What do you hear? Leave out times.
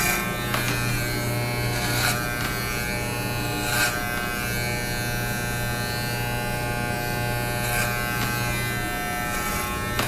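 Corded electric hair clippers running with a steady buzz as they cut short hair, with a few brief sharp ticks scattered through.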